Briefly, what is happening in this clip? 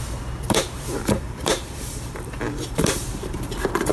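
Rigid cardboard gift box and its printed paper sleeve handled by hand: paper and card rubbing and sliding.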